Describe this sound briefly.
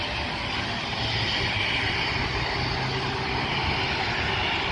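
Steam locomotive approaching under steam: a steady rumble and hiss from its exhaust, growing gradually louder as it nears.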